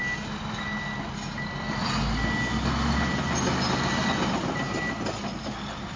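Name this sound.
bulldozer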